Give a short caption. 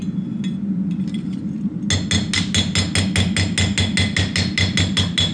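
Steel hammer blows on a steel door-hinge leaf on an anvil.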